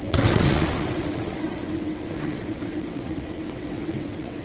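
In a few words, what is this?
body fall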